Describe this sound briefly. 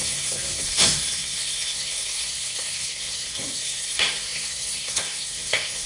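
Onion and bell pepper pieces sizzling in hot oil in a metal wok, stirred with a metal spatula that scrapes and clinks against the pan.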